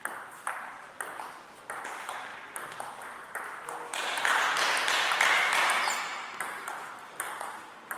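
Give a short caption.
Table tennis rally: a celluloid ball clicking sharply off rubber bats and the table, back and forth at short, uneven gaps.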